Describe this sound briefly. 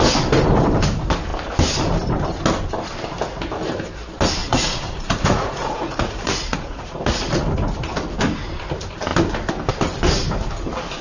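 Gloved punches landing on a hanging heavy bag.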